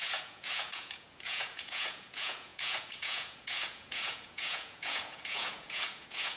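Raw onion drawn over and over across the upturned steel blade of a Dinki-di vegetable peeler, each stroke shaving off a thin slice with a short crisp rasp, about two strokes a second.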